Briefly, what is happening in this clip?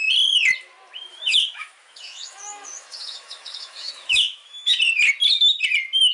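Oriental magpie-robin of the black-bellied Bornean form (kacer wulung) singing.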